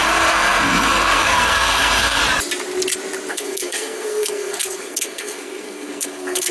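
Electric heat gun blowing hot air onto a steel chassis rail to warm and dry it, switched off abruptly two and a half seconds in. After that come scattered light clicks and taps while tape is pressed onto the rail.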